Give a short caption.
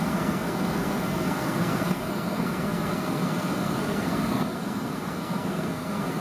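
Steady cabin noise of a McDonnell Douglas MD-11 airliner in cruise flight: engine and airflow noise heard from inside the passenger cabin as an even, low rush with no breaks.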